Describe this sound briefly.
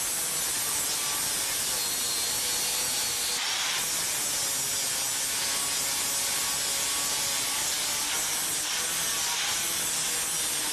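Angle grinder with an abrasive disc sanding the surface of a welded stainless steel sheet-metal heart: a loud, steady grinding hiss, the motor's whine wavering in pitch as it is pressed onto the steel.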